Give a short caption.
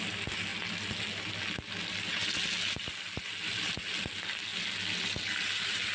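Sardines shallow-frying in hot oil on a dosa pan: the oil bubbles.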